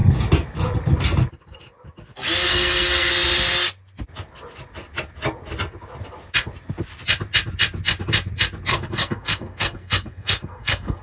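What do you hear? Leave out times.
Makita cordless drill running in several short bursts as it drives through a panel into wooden legs, with a steady motor whine in each run.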